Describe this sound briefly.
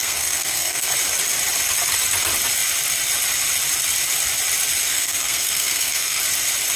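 Several battery-powered Plarail toy trains running on plastic track: a steady high whir of small motors and wheels rattling over the track joints, with occasional sharp clicks and knocks.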